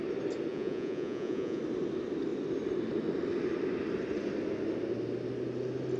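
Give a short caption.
A Melbourne D1-class (Siemens Combino) tram running along its street tracks amid steady city road traffic, which grows slowly louder.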